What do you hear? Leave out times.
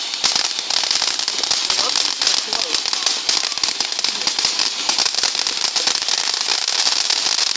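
A ground fountain firework spraying sparks with a dense, steady crackling hiss that runs on unbroken.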